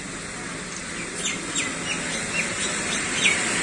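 A small bird giving a series of about six short, falling chirps over a steady low outdoor background noise.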